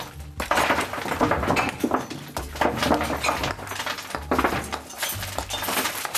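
Hammer blows breaking out hollow terracotta brick, with pieces of fired clay clinking and crumbling away, in rapid repeated strikes.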